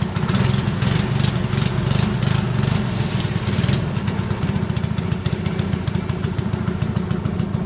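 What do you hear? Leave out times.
Small boat's engine running steadily under way, a dense low drone.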